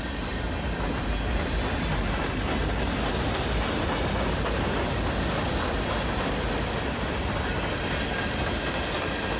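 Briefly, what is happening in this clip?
Freight cars of a Union Pacific mixed manifest train (covered hoppers and tank cars) rolling past: a steady rumble of steel wheels on rail, with rhythmic clicking as the wheelsets cross rail joints and a faint high wheel squeal.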